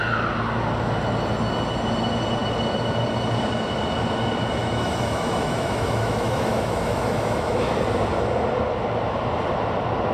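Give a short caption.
Tokyu 5000-series electric train pulling out of an underground station.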